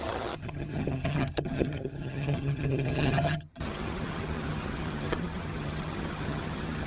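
Steady rush of a fast river flowing, starting after a cut about three and a half seconds in. Before that, an uneven low rumble with a few knocks.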